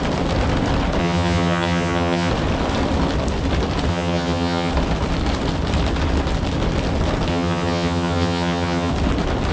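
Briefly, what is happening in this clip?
A fishing boat's engine runs steadily with a low, even hum under a constant rushing noise.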